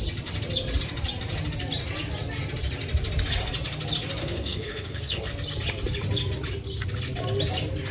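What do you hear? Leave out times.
Birds chirping in the background.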